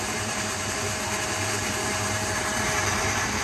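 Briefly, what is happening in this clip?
Electric blender running at full speed, blending mango shake.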